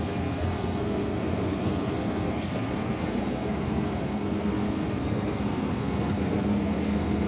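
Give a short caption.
MTR M-Train metro carriage in motion, heard from inside: steady running noise of wheels on rail with a low hum throughout.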